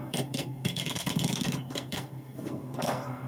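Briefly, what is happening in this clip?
FL Esports FL980 CP mechanical keyboard with Kailh Box Red linear switches being pressed.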